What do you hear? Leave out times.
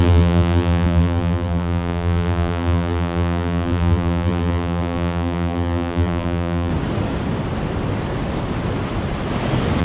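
Sea waves surging and washing against shore rocks, with wind on the microphone.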